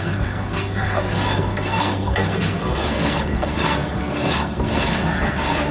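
Raw cashew nuts being stirred and turned with a spatula in a frying pan as they roast in a little oil, a run of scraping, rattling strokes about two to three a second.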